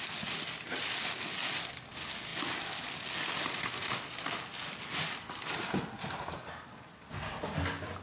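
Plastic bag crinkling and rustling as a boxed camera is pulled out of it, with many small crackles. The crinkling is busiest for the first six seconds, then grows quieter.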